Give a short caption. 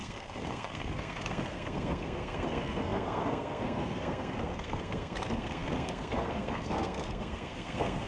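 Wind rushing over the microphone while a mountain bike rides over a rocky trail, its tyres crunching on stones and the bike rattling with frequent small knocks.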